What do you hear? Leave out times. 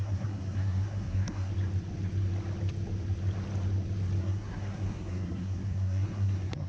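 Boat motor running with a steady hum.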